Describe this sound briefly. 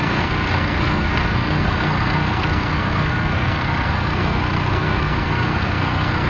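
Predator 420cc 13 hp single-cylinder four-stroke engine of a long-tail mud motor, running steadily without change in pitch.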